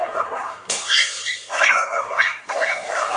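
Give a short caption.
Pomeranian dog crying out in a rapid series of high yelps and whines while restrained for a sedative injection.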